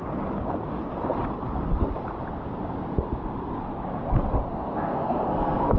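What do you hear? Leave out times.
Water sloshing and lapping against a surfboard and its board-level camera.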